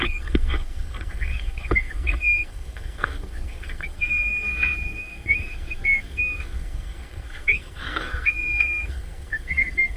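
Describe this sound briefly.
A person whistling a tune.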